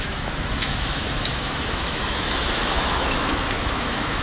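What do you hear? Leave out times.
Steady roadway traffic noise.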